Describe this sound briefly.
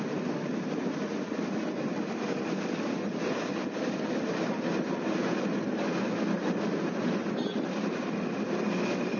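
Steady engine and road noise inside a moving bus.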